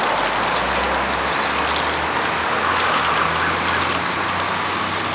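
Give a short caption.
Steady splashing and lapping of shallow water as Canada geese bathe, with faint light splashes.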